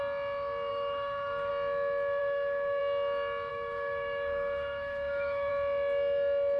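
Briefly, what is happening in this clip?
Tornado warning siren, a civil-defense type, sounding a steady two-pitch alert tone. Its loudness swells and dips slightly.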